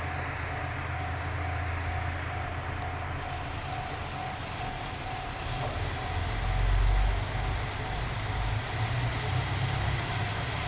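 Single-car diesel railcar pulling out of the station, its engine rumbling low and growing louder to a peak about six and a half seconds in as it accelerates away.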